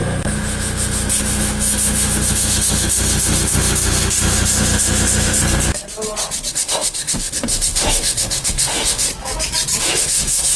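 A steady machine hum under fast, even rubbing strokes, which stops abruptly about six seconds in. Quieter scattered knocks and handling noises follow.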